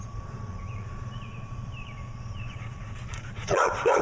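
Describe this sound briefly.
A dog barking.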